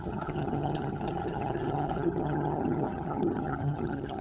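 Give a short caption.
Scuba diver breathing through a regulator underwater.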